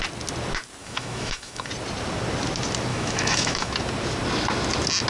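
Fingers picking at a sticker on a plastic CD jewel case: a scatter of sharp plastic clicks and ticks, with a couple of short scratchy rubs in the second half as a fingernail works under the sticker's edge.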